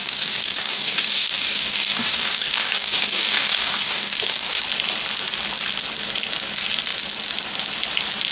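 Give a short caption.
Eggs frying in grease in a stainless steel skillet, sizzling steadily, with a plastic spatula stirring and scraping them as they are scrambled.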